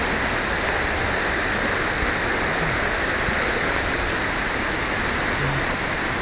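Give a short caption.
Steady rushing of a small stream flowing over stones.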